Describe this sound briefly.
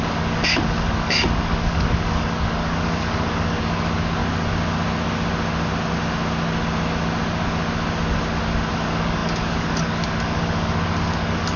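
A steady low engine drone.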